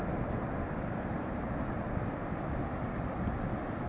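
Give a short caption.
Steady rushing noise of wind on the microphone mixed with surf washing on the beach, with no distinct events.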